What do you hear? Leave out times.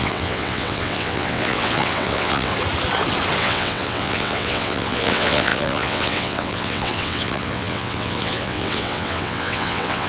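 Feet sloshing and splashing steadily as several people wade through shin-deep floodwater on a street.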